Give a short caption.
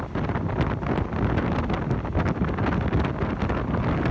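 Wind buffeting the microphone over the steady rumble of a moving vehicle.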